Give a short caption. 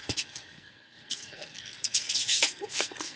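Rummaging through a cardboard shipping box: packaging rustling, with scattered clicks and knocks of items being moved and handled.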